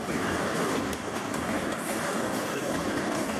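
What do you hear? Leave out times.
Railroad tank cars of a long freight train rolling past: a steady rumble of steel wheels on rail, with clickety-clack over rail joints and high-pitched wheel squeal on the curve.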